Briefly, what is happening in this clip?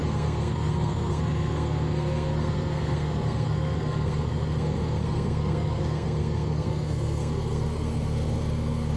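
Kubota SVL75-2 compact track loader's diesel engine running steadily at a constant speed while the machine maneuvers.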